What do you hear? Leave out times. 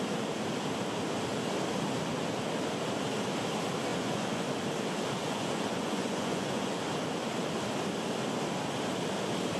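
Whitewater river rapids and a large breaking standing wave rushing steadily.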